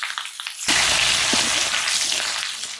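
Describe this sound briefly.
Sliced onion and green chillies sizzling in hot oil in an aluminium kadai, stirred with a metal spatula that scrapes and clicks against the pan.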